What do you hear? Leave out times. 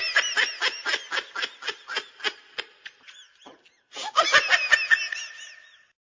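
High-pitched laughter in quick ha-ha pulses, laid on as a comedy laugh effect: several stretches that start and stop abruptly, with short silent gaps between them.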